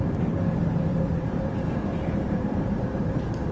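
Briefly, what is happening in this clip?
Background ambience sound mix of a low, steady rumble, with a faint steady hum above it and a few faint ticks scattered through.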